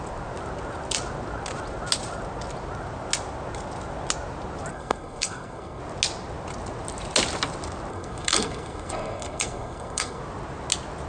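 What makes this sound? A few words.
knocking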